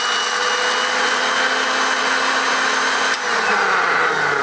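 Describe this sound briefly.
Panasonic blender's grinding jar chopping dried chilies with garlic and shallots. A few clicks as the jar is seated.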